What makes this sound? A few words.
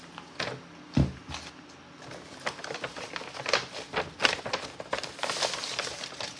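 paper bag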